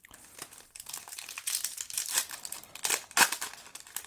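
Foil wrapper of a Yu-Gi-Oh! booster pack crinkling and tearing as it is opened by hand, with a sharp, loud crackle about three and a half seconds in.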